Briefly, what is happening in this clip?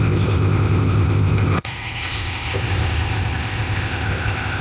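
GEK-class diesel locomotive 4015 running steadily with a low rumble while shunting.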